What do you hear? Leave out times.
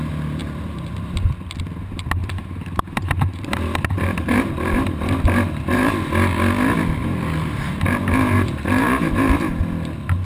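Yamaha YFZ450R quad's single-cylinder four-stroke engine revving up and falling back again and again under hard riding, with frequent clattering knocks.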